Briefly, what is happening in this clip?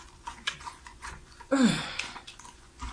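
Thick, pink-coloured hot-process soap batter being hand-stirred with a utensil in a plastic pitcher, making irregular light clicks and scrapes against the container as extra mica colourant is worked in.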